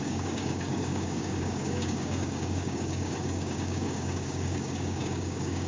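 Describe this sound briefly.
Tractor-mounted Satnam 650 mini combine harvester running, its diesel engine and machinery giving a steady, even low drone.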